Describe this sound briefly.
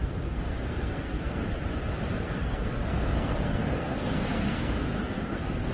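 Surf breaking and washing on the shore under strong wind, with wind buffeting the microphone.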